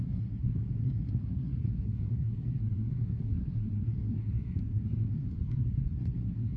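Airliner cabin noise heard from a window seat: a steady, unchanging low rumble of engines and airflow.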